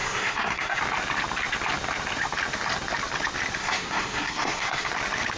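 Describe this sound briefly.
Battery-powered Cat's Meow cat toy running, its mouse-tail wand scratching and rustling about under the round fabric cover in irregular crackly spurts.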